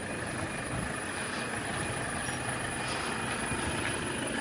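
Steady rushing noise of a swollen, overflowing stream in full flood, its water flowing hard.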